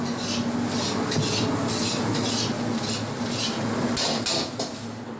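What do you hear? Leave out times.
Stainless-steel bowls clinking and knocking as raw marinated chicken strips are handled and moved between them.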